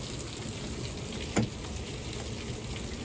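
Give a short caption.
Heavy downpour pounding outside, a steady dense hiss of rain with a few sharp taps.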